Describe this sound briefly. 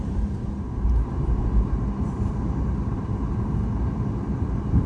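Boeing 737 MAX 8 cabin noise on the ground: a steady low rumble from the CFM LEAP-1B engines at low power, with a faint steady whine above it.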